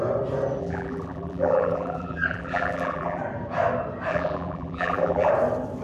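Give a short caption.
Excited shelter dog barking and yipping over and over in short, pitched calls, some of them in quick runs.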